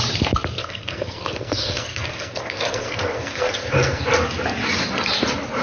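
Rottweiler lapping water from a bowl under an upturned water-jug dispenser, with many small wet clicks and one sharp knock about half a second in.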